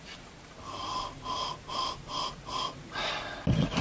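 A person sniffing a glass of cider: five short, quick sniffs in a row, about three a second, nosing its aroma. A sharp knock near the end.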